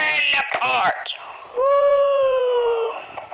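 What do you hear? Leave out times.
A high-pitched voice calling out and cheering in drawn-out wordless cries.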